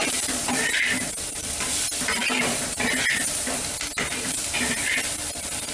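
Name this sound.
stirring food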